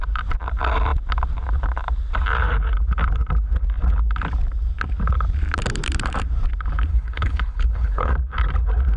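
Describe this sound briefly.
Wind buffeting the microphone of a rig-mounted camera on a windsurfer sailing fast through choppy water, with rushing spray and water splashing against board and sail.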